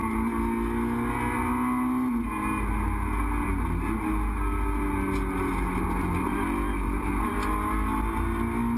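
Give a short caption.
Renault Clio 2 RS Group A rally car's four-cylinder engine at full stage pace, heard from inside the cabin, its revs rising and falling over and over as the car is driven hard through the stage.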